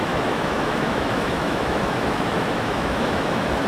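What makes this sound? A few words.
river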